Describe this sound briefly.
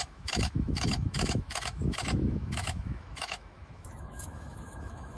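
DSLR camera shutter firing repeatedly.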